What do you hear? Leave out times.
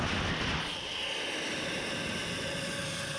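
Nitrous oxide/ethanol liquid-bipropellant rocket engine firing in a static test.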